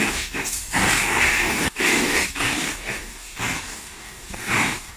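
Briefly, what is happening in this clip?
Water spraying in irregular spurts from a garden hose and spattering into an empty vinyl above-ground pool.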